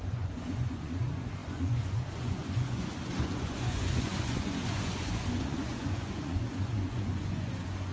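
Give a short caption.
Wind buffeting the phone's microphone in a low, uneven rumble, over choppy surf washing against the rocks of a jetty.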